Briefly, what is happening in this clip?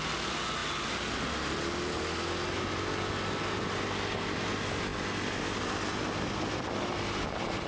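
Motor scooter engine running as it pulls away from a stop and speeds up.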